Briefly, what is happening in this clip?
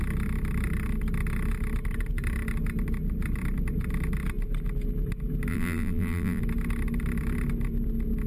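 Engine of a small off-road vehicle running at steady trail speed, a continuous drone, mixed with wind rushing over the hood-mounted microphone.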